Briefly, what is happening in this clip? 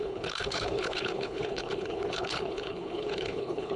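Giant Trance X0 full-suspension mountain bike rolling fast down a dirt singletrack, heard from a camera mounted on the bike: a steady hum from the tyres and drivetrain.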